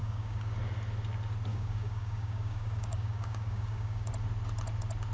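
Steady low electrical hum from the recording setup, with a few sharp computer mouse clicks in the second half.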